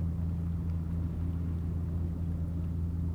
奎璧山地質公園, Penghu County - The distant sound of fishing vessels
The distant sound of fishing vessels
Zoom H2n MS+XY
Penghu County, Huxi Township, 21 October